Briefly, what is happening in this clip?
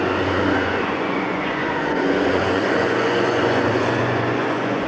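Class 56 diesel locomotive's engine running steadily as it hauls a train of coal hopper wagons slowly past, a constant drone with shifting low engine notes.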